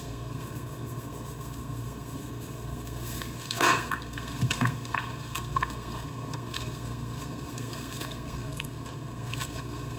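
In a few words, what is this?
spice shaker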